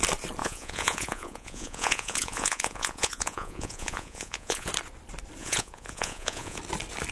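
A plastic snack packet being torn open and crinkled by hand: a dense, continuous run of crackles and rustles.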